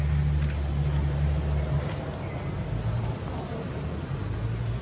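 A low, steady motor-like hum that drops in pitch and level about two seconds in. Over it, a high insect buzz pulses evenly, about five times every four seconds.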